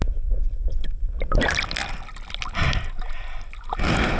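Water splashing and gurgling around a camera at the water's surface, in rushes about every second and a half, after a low muffled underwater rumble and a single click near the start.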